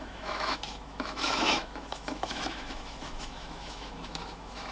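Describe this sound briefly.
Plastic handling noise.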